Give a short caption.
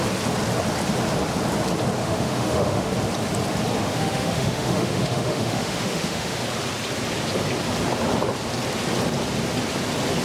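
Hail and rain falling heavily on a paved street, a steady, dense noise that does not let up.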